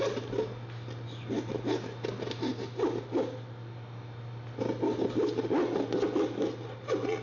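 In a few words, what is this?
bone saw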